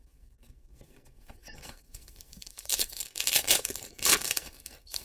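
Foil wrapper of a trading-card pack being crinkled and torn open by hand. Faint rustling at first, then a run of loud tearing and crinkling bursts from about two and a half seconds in.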